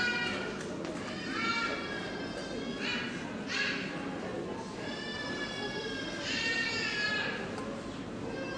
Soundscapes > Indoors
Children shouting in a supermarket
A very young child cries and screams, and his big sister echoes him.